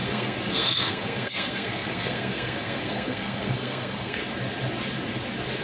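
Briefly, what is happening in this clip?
Steady low hum of a working kitchen, with a few short, sharp clinks of utensils or dishes.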